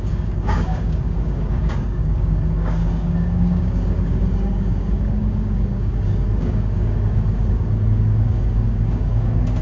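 Nagasaki Electric Tramway streetcar running along its track: a steady rumble of wheels on rail under a motor hum that rises in pitch a few seconds in and later settles lower. A few sharp clicks come through, a cluster of them near the end.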